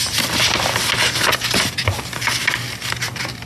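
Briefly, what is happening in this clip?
A sheet of white paper being folded by hand on a desk to crease a grid: rustling and sliding, with sharp swishes as each fold is pressed flat, coming in spells with short pauses between.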